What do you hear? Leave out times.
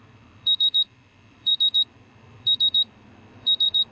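MultiRAE multi-gas detector sounding its gas alarm, set off by gasoline vapors.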